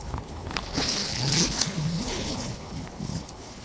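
A tent or sleeping-bag zip being pulled and nylon fabric rustling, loudest about one and a half seconds in, with a low wavering hum under it.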